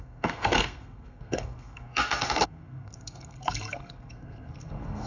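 Sharp clicks and knocks as the lid comes off an electric milk frother and the jug is handled, with a quick run of clicks about two seconds in. Then milk pours from a carton into the frother's stainless steel jug.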